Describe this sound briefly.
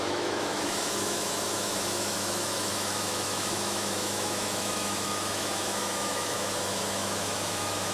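Band sawmill sawing a board off a walnut log.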